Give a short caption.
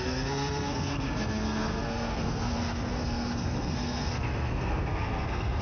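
Fantic XE 300 two-stroke enduro motorcycle engine under hard riding, its pitch repeatedly climbing and dropping as the throttle is opened and closed through the gears.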